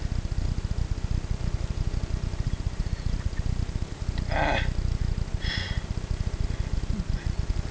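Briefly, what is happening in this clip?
Steady low rumble of wind and rubbing on the camera's microphone.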